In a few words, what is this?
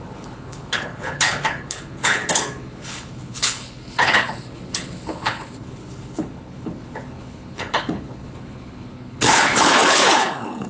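impact wrench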